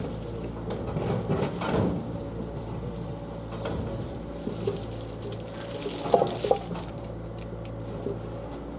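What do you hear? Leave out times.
Diesel engine of a Liebherr road-rail excavator running steadily.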